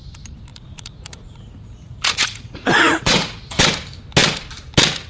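Elite Force 1911 CO2 blowback airsoft pistol firing a quick string of about six sharp shots, roughly two a second, starting about one and a half seconds in.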